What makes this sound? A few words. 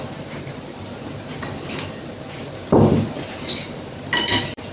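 plate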